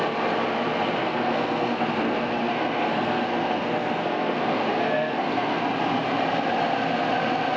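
Steady rush of air with a faint motor hum from the test blower pushing air up a sheet-metal duct, the airflow that builds the back pressure read on the gauge.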